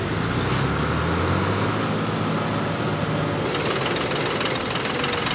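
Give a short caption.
Turbocharged 466-cubic-inch diesel pulling tractor under load.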